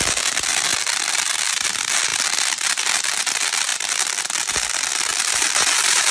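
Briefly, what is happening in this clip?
Ground fireworks fountains spraying sparks: a steady, dense hiss and crackle of burning stars, with a few dull low thumps scattered through.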